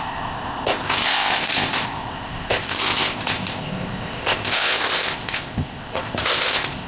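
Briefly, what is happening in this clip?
Consumer fireworks shooting a series of glowing comets with crackling spark trails.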